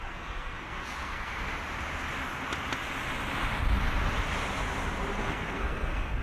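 Boeing 787-8 jet airliner's twin turbofan engines at takeoff climb power: a steady jet roar with a deep rumble underneath.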